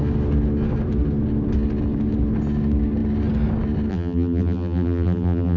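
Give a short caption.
Small aluminium motorboat running steadily under way, its motor's even drone mixed with water rushing and slapping against the hull.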